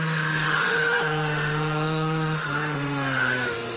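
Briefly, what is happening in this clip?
Renault Clio hatchback's engine revving up and falling back again and again as it is driven hard through a tight cone slalom, with tyres squealing and skidding on the asphalt.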